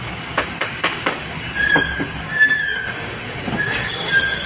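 Small metal parts of a motorcycle steering cone set clicking and clinking on a wooden workbench as they are handled. From about two seconds in, a high-pitched squeal comes and goes in four short stretches and is the loudest sound.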